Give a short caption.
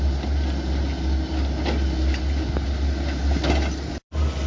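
Heavy diesel excavator engines running steadily under load while a sunk Sany SY135F excavator is worked out of a muddy ditch, with a deep steady hum.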